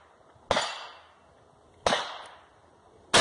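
.357 Magnum revolver fired three times, about a second and a third apart, each shot sharp with a short echoing tail.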